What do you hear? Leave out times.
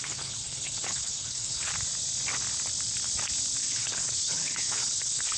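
A steady, high-pitched chorus of insects, in the manner of crickets, with a few faint scattered clicks of footsteps and handling on the grass.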